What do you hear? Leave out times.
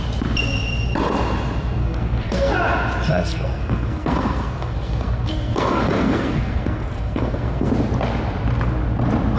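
Tennis rally on an indoor hard court.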